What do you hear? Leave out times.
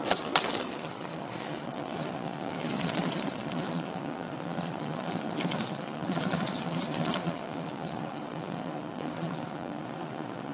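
Rain on a moving car, heard from inside the cabin: a steady hiss of rain and wet tyres on the road.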